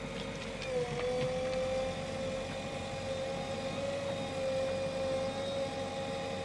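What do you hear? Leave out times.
JCB backhoe loader's diesel engine running steadily under the working hydraulics.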